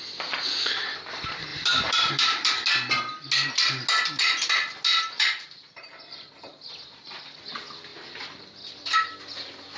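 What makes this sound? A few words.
tool striking brick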